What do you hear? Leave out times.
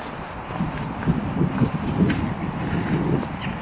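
Footsteps on a block-paved towpath.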